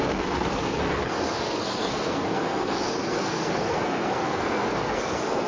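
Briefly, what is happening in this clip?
Go-kart engine heard from on board, running hard and rising and falling in pitch as the kart accelerates and brakes around the track.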